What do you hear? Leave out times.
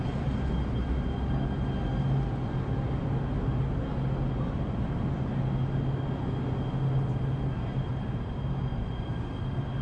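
Los Angeles Metro light rail train standing at a station platform, its onboard equipment giving a steady low hum. A thin high whine holds for a long stretch.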